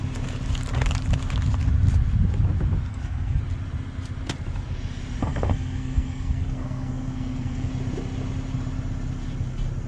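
Knocks and light clanks from a Weber charcoal kettle grill's enamelled steel lid and body being handled and set down, over the steady low hum of an idling vehicle.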